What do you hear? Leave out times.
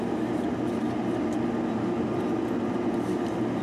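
A steady mechanical drone, strongest in the low-mid range.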